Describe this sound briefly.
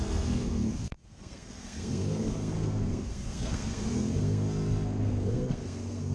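Sea-Doo Spark personal watercraft's three-cylinder engine running hard over choppy water, its pitch rising and falling repeatedly with throttle and wave impacts, over splashing spray and wind noise.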